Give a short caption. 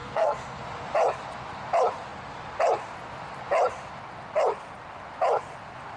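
Dog barking in a steady rhythm at a stationary decoy in a bark-and-hold exercise.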